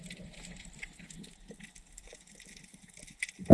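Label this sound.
water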